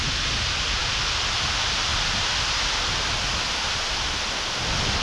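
Ribbon Fall crashing down close by: a loud, steady rush of falling water and spray, with gusts buffeting the microphone in a rough low rumble.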